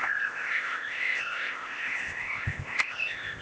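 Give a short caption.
A distant chorus of many birds calling over one another.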